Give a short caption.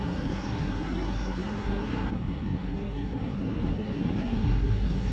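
Car driving in city traffic: steady engine and road rumble that swells and eases slowly.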